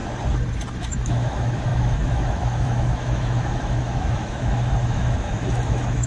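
Metal lathe running steadily, its motor and gearing humming, while a cutting tool in the toolpost works the end of a spinning metal tube, with a couple of light clicks.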